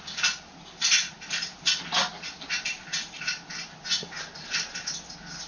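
Scissors snipping rubber fender welting to notch it so it curves without bunching: a run of faint, sharp snips and clicks, about three a second.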